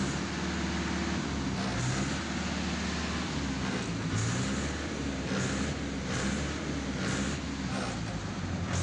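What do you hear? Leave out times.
Mahindra 585 DI tractor's four-cylinder diesel engine running, its revs rising and falling back several times.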